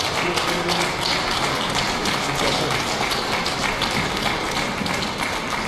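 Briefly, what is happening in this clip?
Audience applauding: many hands clapping steadily and without a break.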